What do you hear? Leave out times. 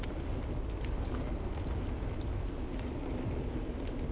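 Mountain bike on a fast cross-country descent: heavy wind buffeting on the GoPro's microphone over the rumble of tyres on a rough track, with frequent small clicks and rattles from the bike.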